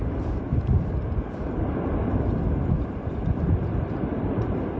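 Cumbre Vieja volcano erupting, its vent fountaining lava: a continuous deep rumble with a couple of louder surges.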